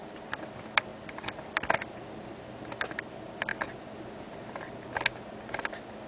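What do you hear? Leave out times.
Irregular sharp clicks and light taps, some in quick clusters, over a faint steady hum.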